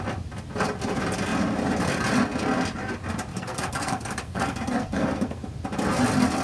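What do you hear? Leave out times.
Spiky rubber fidget ball rubbed and scraped, a quiet scratchy rustle made of many uneven strokes with short pauses between them.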